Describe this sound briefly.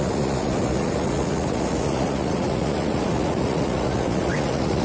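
Steady rush of water pouring through a reservoir's opened floodgates and churning in the channel below, released to lower the reservoir level.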